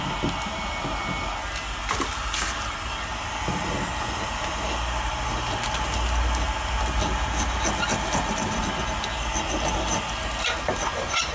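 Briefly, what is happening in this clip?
2000 W electric heat gun running steadily on its lower setting, its fan blowing hot air, while a metal scraper lifts softened paint from the wooden sill.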